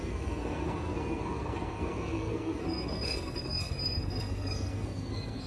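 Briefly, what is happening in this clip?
Kotoden 1100-series two-car electric train pulling away and running off down the line.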